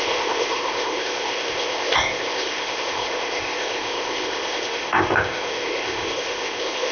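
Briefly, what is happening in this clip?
Mutton and onions sizzling steadily in oil in an aluminium pressure cooker, with about five sharp, briefly ringing clinks as glass spice bowls and a spoon knock against the pot.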